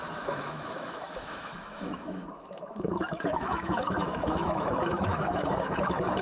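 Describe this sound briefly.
Scuba regulator exhaust bubbles recorded underwater.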